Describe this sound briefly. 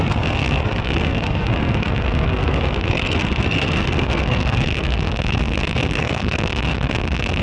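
Steady rumble of a Falcon 9 rocket's nine first-stage Merlin engines on ascent shortly after liftoff, slowly growing fainter as the rocket climbs away.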